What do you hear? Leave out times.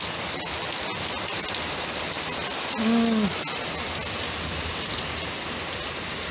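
Heavy rain falling steadily on garden trees, a paved path and a roof, an even hiss.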